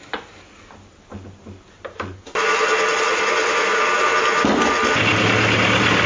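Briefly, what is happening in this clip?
Steel parallels and workpiece clicking and knocking as they are set into a milling vise.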